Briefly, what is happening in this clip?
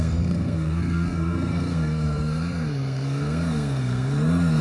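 Small Kawasaki 140 dirt bike's four-stroke engine running at a distance.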